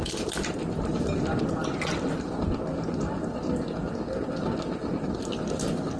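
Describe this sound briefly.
Raw shrimp being added to a pot of gumbo: faint, scattered wet plops and clicks.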